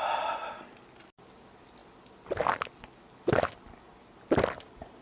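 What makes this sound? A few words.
gulping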